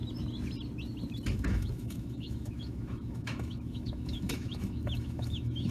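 Dozens of newly hatched chicks peeping all at once, many short, high, falling cheeps overlapping continuously. A single loud thump about a second in is the loudest sound.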